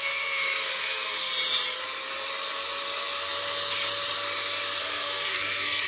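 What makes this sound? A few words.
grinder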